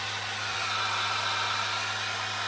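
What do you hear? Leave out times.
Handheld hair dryer running steadily, a loud blowing hiss over a constant motor hum, drying a protein treatment into the hair.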